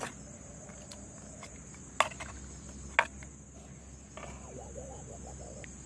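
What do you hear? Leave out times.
A steady high insect chorus of chirring crickets runs throughout, with sharp metal clinks now and then as a steel ladle knocks against a steel pot and plate while serving curry.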